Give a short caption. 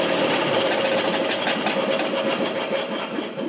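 Ryobi benchtop bandsaw switched on, its motor and wheels running with a rapid clattering knock from the broken, rotted rubber tire on the lower wheel.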